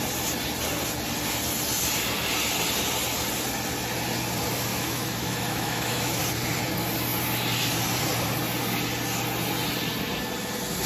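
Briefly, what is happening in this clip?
Upholstery extraction machine running, its vacuum motor giving a steady hum and loud suction hiss as the hand tool draws cleaning water out of the chair's fabric.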